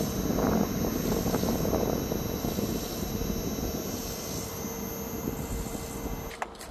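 Trane TVR 7G DC-inverter VRF outdoor unit running down at the end of its test run: a steady machine noise with a hum and a high whine. About six and a half seconds in there is a click, the whine cuts off and the noise drops, as the unit switches off.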